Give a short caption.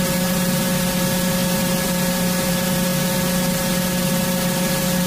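Steady electrical hum with a faint hiss, unchanging, with no other sound.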